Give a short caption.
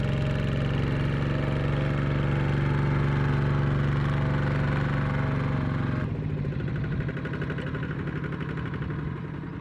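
Single-cylinder diesel engine of a two-wheel walking tractor running steadily under load as it pulls a trailer of rice sacks.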